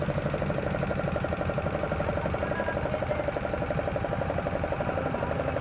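Engine running steadily with a rapid, even knocking beat.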